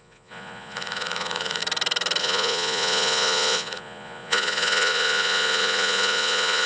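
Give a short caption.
Sandpaper rubbing against a wooden reel blank spinning on a wood lathe: a loud, steady, rasping hiss.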